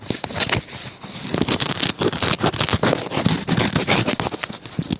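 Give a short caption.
Close-up ASMR handling sounds: dense, irregular crinkling, crackling and scratching of small objects worked right at the microphone. The sounds come in busy spells.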